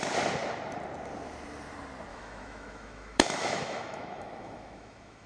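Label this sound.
gunshot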